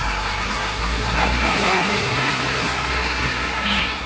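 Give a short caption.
Heavy diesel truck engine sound running steadily as a low rumble.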